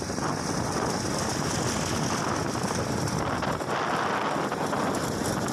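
Wind buffeting the microphone during a motorcycle ride, over a steady rumble of the engine and the tyres on a rough dirt road.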